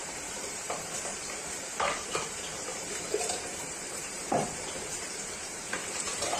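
A stainless steel ladle scooping tomato-and-eggplant sauce from a pot and pouring it through a plastic funnel into a glass jar, with a few sharp clinks of the ladle against the pot and funnel: one at the start, two close together about two seconds in, and one about four seconds in. Between them, quieter scraping and the wet sound of thick sauce pouring.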